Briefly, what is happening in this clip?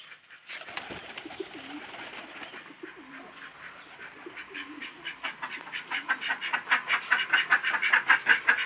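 Domestic pigeons cooing and chickens calling.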